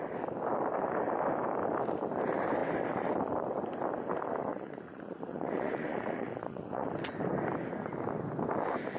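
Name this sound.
wind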